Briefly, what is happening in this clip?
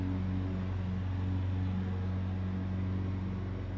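Steady low hum of an engine or motor running, wavering slightly in level.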